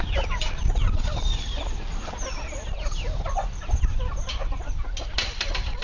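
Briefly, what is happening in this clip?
A flock of chickens clucking and calling, many birds at once, the short calls overlapping without pause.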